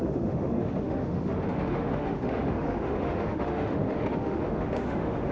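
Steady wind rumble buffeting the camera microphone.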